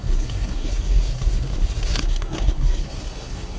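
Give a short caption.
Car driving on a wet road in the rain.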